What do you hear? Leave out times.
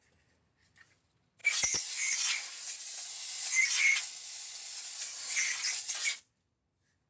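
A rag being wiped over a space heater's sheet-metal housing.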